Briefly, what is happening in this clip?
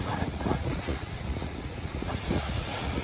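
Pressure washer lance spraying a high-pressure water jet onto a muddy compact loader: a loud, steady hiss with spattering.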